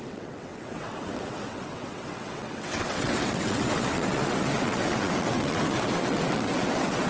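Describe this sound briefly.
Ocean surf breaking and washing up a sandy beach.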